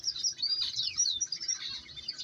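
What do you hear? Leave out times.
Canaries chirping and twittering almost without pause, many rapid high-pitched notes and short trills.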